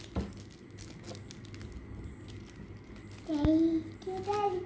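Plastic gift packaging crinkling as it is handled and cut open with scissors. A high-pitched voice is heard from about three and a half seconds in.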